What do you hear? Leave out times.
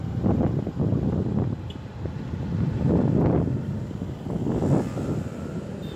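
Wind buffeting the microphone on a moving motor scooter, a gusty rushing that swells and fades, with the scooter's engine and road traffic underneath.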